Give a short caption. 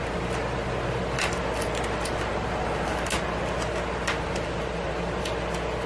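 Scattered small clicks and taps of a thin pry tool worked under the edge of an iPad Pro's glass screen to separate it from the frame, over a steady low hum.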